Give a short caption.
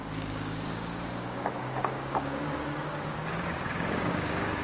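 Sports cars accelerating away one after another, their engines revving up through the gears as they pass close by.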